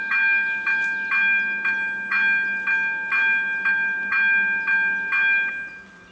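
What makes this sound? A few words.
crossing bell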